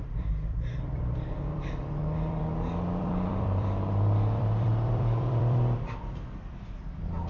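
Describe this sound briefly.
A motor vehicle's engine running and accelerating.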